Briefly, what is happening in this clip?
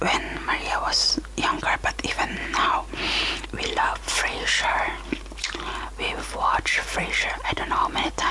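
Gum chewed close to the microphone with the mouth open: a steady run of mouth clicks and smacks.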